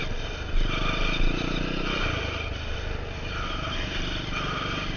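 Motocross bike engine running at low throttle as the bike rolls slowly off the dirt track, with a couple of low thumps about a second in.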